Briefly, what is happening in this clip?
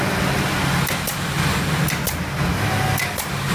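Pneumatic upholstery staple gun firing staples into sofa fabric: about a dozen sharp shots, each a quick double snap, at irregular intervals with a few longer pauses. A steady low hum of machinery runs underneath.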